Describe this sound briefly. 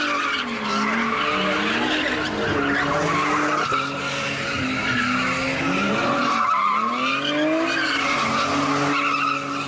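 Cars spinning donuts: the engines rev up and down again and again while the rear tyres squeal against the asphalt without a break.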